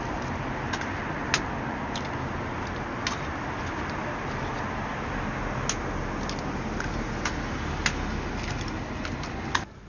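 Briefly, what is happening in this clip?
Eggs being cracked one after another on the edge of metal egg-bread molds.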